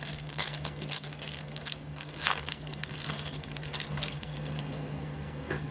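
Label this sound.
booster pack wrapper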